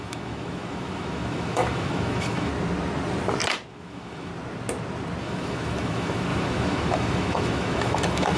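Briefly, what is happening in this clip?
Metal-cased batteries clicking and clattering against each other and the wooden rails as a cell is pulled from the bottom of a gravity-fed battery dispenser and the stack above drops down.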